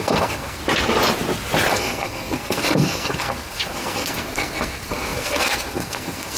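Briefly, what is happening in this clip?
Irregular footsteps and scuffs on rocky cave ground, with a few louder knocks.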